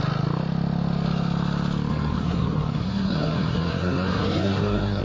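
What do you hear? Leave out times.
150cc GY6 scooter engine running while riding, heard from onboard with wind rushing over the microphone.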